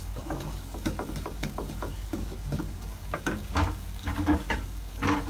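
A wooden spatula stirs and scrapes fried onion, garlic and ginger with freshly added tomato paste in a saucepan, with the oil sizzling underneath. The scraping strokes come thicker and louder in the last two seconds.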